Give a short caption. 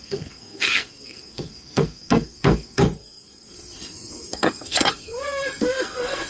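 About fifteen irregular sharp knocks, some single and some in quick pairs.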